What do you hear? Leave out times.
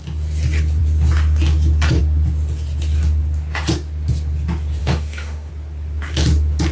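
Oracle cards being shuffled and handled: soft rustling with scattered light clicks, over a steady low hum.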